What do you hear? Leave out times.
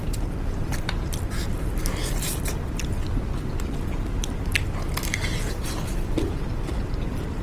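Close-up chewing and biting of duck meat and rice eaten by hand, with scattered small crunches and clicks, over a steady low hum.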